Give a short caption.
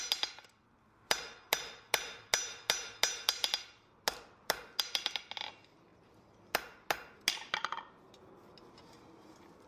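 Hand hammer forging hot iron on an anvil.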